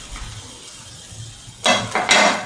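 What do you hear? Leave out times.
Semolina pancake (rava dosa) sizzling faintly on a hot pan just after being turned over, with scattered crackling ticks.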